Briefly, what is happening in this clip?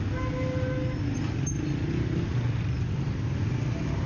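Busy street ambience of a crowded bazaar: a steady low rumble of motor traffic.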